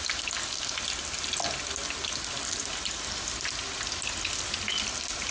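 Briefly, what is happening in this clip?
Egg-battered cauliflower florets deep-frying in hot oil in a skillet: a steady sizzle with frequent sharp crackles and pops as the pieces are turned with tongs.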